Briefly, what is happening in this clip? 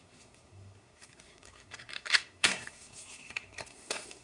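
Cardboard box and paper inserts being handled and slid about: scattered rustles, scrapes and small clicks.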